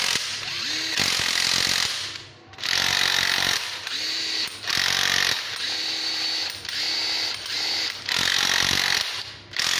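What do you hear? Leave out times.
Hitachi WH14DSL2 14.4 V cordless impact driver run unloaded in about eight trigger bursts, the motor whine rising at each start, with the rattle of its hammer mechanism.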